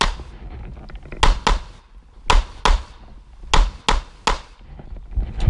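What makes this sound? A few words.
pistol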